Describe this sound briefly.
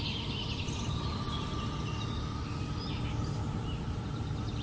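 Ambient background soundscape.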